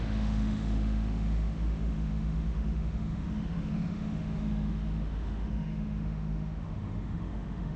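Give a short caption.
Street traffic.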